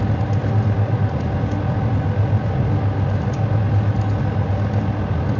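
Paring knife slicing the peel off a raw turnip: faint, crisp, irregular clicks over a steady low mechanical hum.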